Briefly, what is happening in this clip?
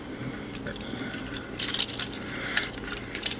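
Hard plastic parts of a Transformers robot figure clicking and rattling in the hands as its torso pieces are twisted and folded during transformation, with a few sharper clicks.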